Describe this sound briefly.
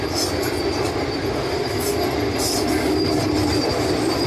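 Vande Bharat Express electric multiple-unit train passing at speed.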